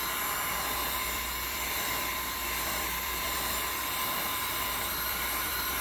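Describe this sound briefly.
Heat gun running steadily: a blower's rush with a steady whine on top.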